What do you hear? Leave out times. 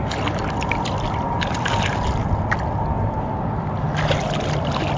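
Water splashing and sloshing as a hooked speckled trout thrashes at the surface and is brought to hand by a wading angler, with many short splashes.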